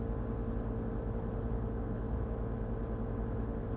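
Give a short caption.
Old Trane commercial air-conditioning unit running with a steady mechanical hum made of several fixed tones.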